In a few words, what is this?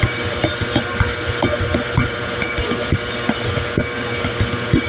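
touchscreen tap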